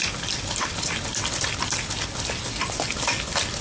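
Thickening slime being stirred with a spoon in a plastic bowl: faint, irregular sticky smacks and ticks, several a second.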